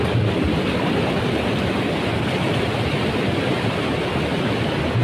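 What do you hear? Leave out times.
Steady rush of small surf waves washing over a shallow, flat beach, with a few brief low thumps now and then.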